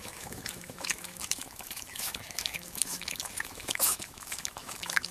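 Weaning-age bullmastiff puppies eating wet puppy mush from a shared pan: a busy stream of irregular small wet smacking and slurping clicks from several mouths at once.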